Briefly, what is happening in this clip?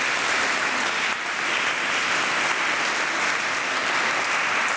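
Audience applauding steadily, one long unbroken round of clapping.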